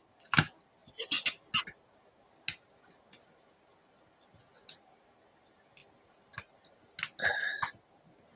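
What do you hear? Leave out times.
Paper and cardstock being handled and pressed down on a desk: scattered taps, clicks and short rustles.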